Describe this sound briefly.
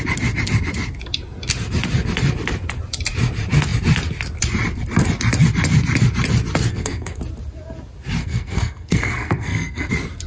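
Wire-bristled carpet brush scratching back and forth through carpet pile, brushing the fibres of a carpet patch repair.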